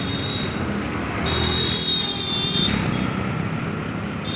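Road traffic: vehicle engines and tyre noise going by, louder for a second or so about a third of the way in as something passes, with a high wavering tone heard at the same time.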